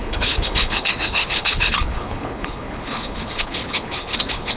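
Hand wire brush scrubbing the inner ring of a 2017 Ford F-450 front wheel hub in quick back-and-forth strokes, cleaning the metal so the corrosion won't get worse. The brushing stops briefly about two seconds in, then starts again.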